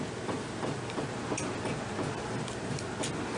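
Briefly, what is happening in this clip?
Scissors being handled and snipping crochet yarn.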